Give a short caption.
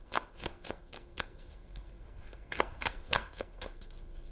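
A deck of tarot cards being shuffled by hand.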